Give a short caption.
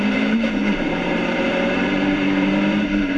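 BMW 2002 race car's four-cylinder engine at racing speed, heard from inside the stripped cabin.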